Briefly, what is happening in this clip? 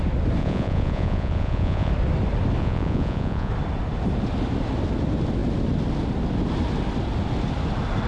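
Steady road and wind noise from a moving car.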